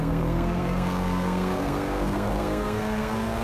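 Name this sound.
car engine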